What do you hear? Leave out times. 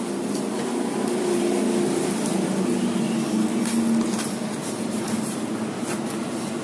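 Hands handling a cardboard box and picking at its taped seal: scattered small clicks, taps and scrapes of fingers and nails on cardboard, over a faint steady background hum.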